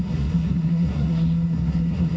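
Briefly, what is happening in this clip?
Allis-Chalmers HD-21 crawler dozer's diesel engine running steadily and loud, heard from the operator's seat as the crawler moves along.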